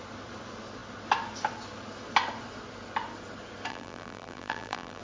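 Spatula scraping and knocking against a frying pan as scrambled eggs are pushed out onto a plate: about six sharp, irregular knocks, each with a brief ring.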